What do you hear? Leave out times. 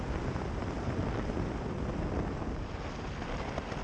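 Honda Varadero V-twin motorcycle riding steadily along a gravel road: the engine runs at an even pace under the rush of wind over the microphone and the tyres on gravel.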